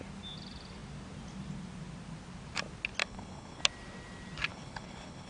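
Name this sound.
woodland ambience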